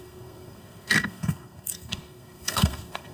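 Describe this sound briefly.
Workbench handling noise.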